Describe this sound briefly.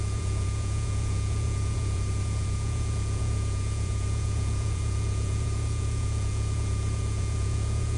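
Lycoming IO-360-A1A four-cylinder fuel-injected aircraft engine idling steadily after a cold start, heard in the cockpit as an even low drone, with a faint steady high tone over it.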